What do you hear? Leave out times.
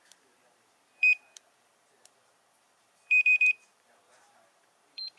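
Handheld barcode scanner beeping as it reads programming barcodes.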